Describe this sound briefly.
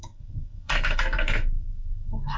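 Computer keyboard being typed on.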